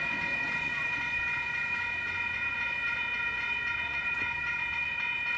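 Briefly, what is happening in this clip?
Railroad grade-crossing warning bell ringing without a break, a steady cluster of bright tones, over the low rumble of an approaching locomotive.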